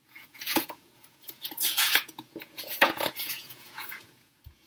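Pages of a picture book being turned: several short, soft paper swishes and rustles spread over about four seconds.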